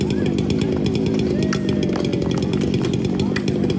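Chainsaws running steadily, with voices talking.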